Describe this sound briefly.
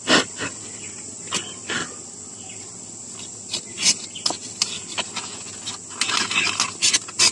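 Polystyrene foam block being handled, scraped and broken apart by hand: irregular bursts of squeaky crackling and sharp snaps, heaviest in two stretches, over a faint steady high-pitched tone.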